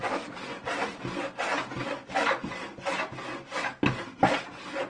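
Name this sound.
hand plane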